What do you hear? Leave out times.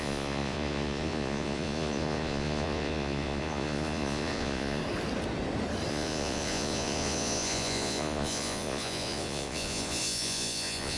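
A freight train of autorack cars rolling past close by: a continuous rumble and clatter of wheels on rail joints, with high squealing tones from the wheels that come and go.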